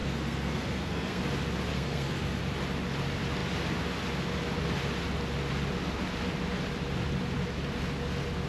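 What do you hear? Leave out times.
A ferry under way: its engine runs with a steady low hum over the rush of propeller wash churning behind the stern, with wind on the microphone.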